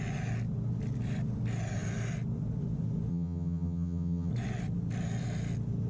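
Small engine of the pond-draining water pump running steadily, with a few short hissing rushes over it; the engine sound stops abruptly near the end.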